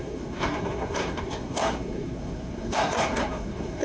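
Short, sharp plastic clicks and taps at irregular intervals, with a quick cluster about three seconds in, as a white filter cover is pressed and snapped onto the rim of a Neewer LED ring light.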